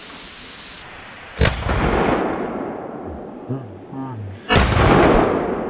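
Two shotgun shots about three seconds apart, fired at an incoming pheasant, each followed by a rolling echo that dies away over a second or more.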